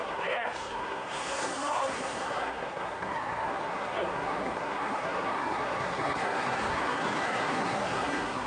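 Articulated lorry pulling away slowly, with a short hiss of air from its air brakes about a second in. This is followed by a line of cars driving past, their tyre and engine noise building to a peak near the end.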